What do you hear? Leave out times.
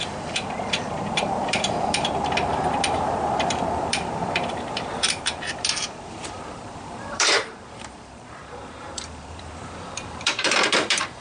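A wrench working on the AC compressor's mounting bolts: scattered light metallic clicks and clinks.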